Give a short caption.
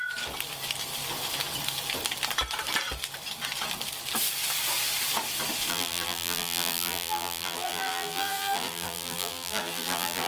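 Food frying and sizzling in frying pans on a restaurant range, with utensils stirring and scraping and pans clattering in short knocks. A steady low hum runs underneath.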